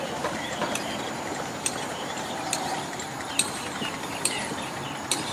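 Sharp knocks repeating at a steady rhythm, a little under one per second, over a background of outdoor river ambience.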